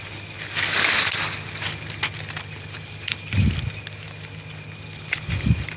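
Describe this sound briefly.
Hand pruning shears snipping small branches at the base of a fig tree, a sharp click several times.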